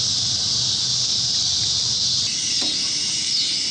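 Evening insect chorus, a steady high-pitched trill, with a faint low hum beneath it for the first couple of seconds.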